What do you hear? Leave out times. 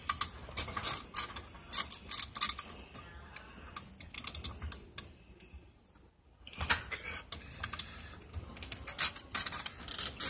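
Gloved hands handling the plastic and metal parts of a car's fuel pump and level sensor assembly in the open fuel tank: irregular clicks and rattles.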